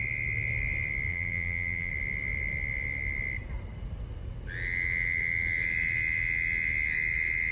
Sound effects > Animals
Iphone recording of little croaking frogs at night in Hawaii. They make a wall of sound. Recorded by me with no filters, processing etc.